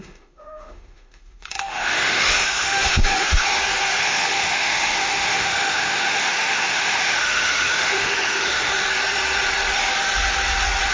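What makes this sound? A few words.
hot-air blower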